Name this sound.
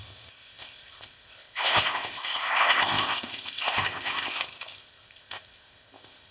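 pouring liquid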